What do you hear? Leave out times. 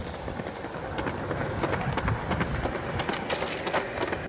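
Skateboard wheels rolling loud over rough pavement, with sharp clacks of the board popping and landing. The rolling noise changes abruptly several times.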